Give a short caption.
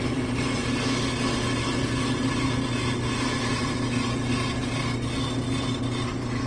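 Ammco brake lathe running with a steady motor hum while its cutting bits shave the friction faces of a spinning brake rotor, giving a dry scraping hiss of metal being cut.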